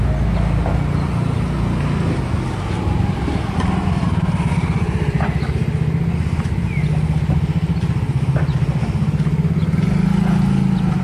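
Small motorcycle engine running at low speed, a steady low putter that gets a little louder about three and a half seconds in and again near the end.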